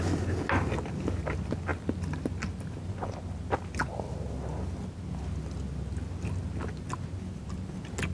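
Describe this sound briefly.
Close-miked eating of black-bean-sauce instant noodles mixed with spicy Buldak noodles.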